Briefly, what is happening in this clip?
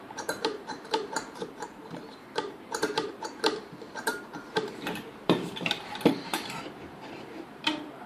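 Homemade noise instrument.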